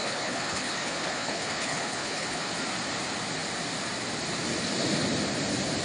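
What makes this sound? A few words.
ocean surf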